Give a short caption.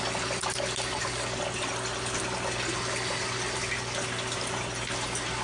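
Water trickling steadily in a nano reef aquarium over a steady hum from its pump.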